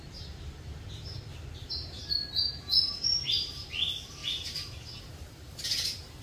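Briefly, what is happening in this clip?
Small birds chirping: many short, high notes.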